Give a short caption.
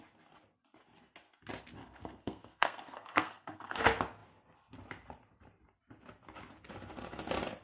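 Hands working electrical wire into a plastic switch-and-socket board.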